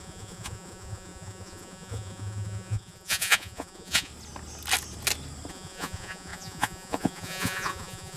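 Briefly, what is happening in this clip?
Steady, high-pitched drone of insects in forest undergrowth.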